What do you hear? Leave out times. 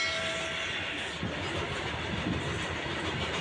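Loaded freight wagons of a long goods train rolling past close by: a steady rumble and clatter of steel wheels over the rail joints.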